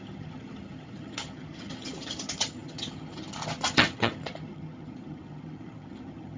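A kitten at play with a small ball on a concrete floor: a flurry of light metallic jingles and taps starting about a second in and lasting about three seconds.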